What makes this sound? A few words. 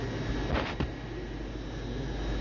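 train engine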